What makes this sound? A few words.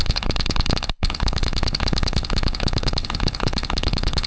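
clicking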